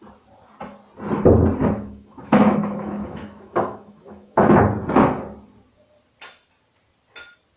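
A run of heavy knocks and thuds at close range, the loudest about one and a half, two and a half and four and a half seconds in, followed by two short, sharp clicks near the end.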